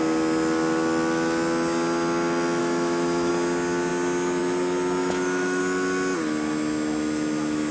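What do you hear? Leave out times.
Small air pump of a pneumatic finger-rehabilitation glove running with a steady, pitched hum as it works the bellow actuators that flex and open the fingers.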